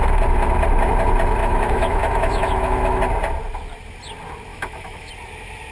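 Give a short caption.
Vintage car driving, heard from a camera on its front fender: wind rushing over the microphone with the engine running underneath.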